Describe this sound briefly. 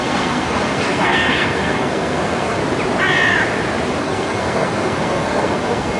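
A bird calling outdoors.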